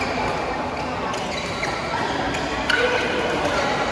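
Badminton play: rackets striking the shuttlecock with sharp clicks and court shoes squeaking briefly, over a steady murmur of many voices.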